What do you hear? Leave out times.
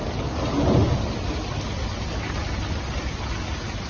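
Steady rain falling.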